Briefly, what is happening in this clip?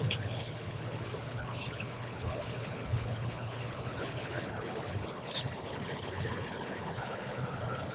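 Insects trilling steadily in a high pitch.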